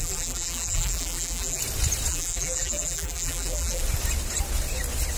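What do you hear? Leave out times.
Sabiá thrush nestlings begging with thin, high-pitched calls as a parent feeds them at the nest.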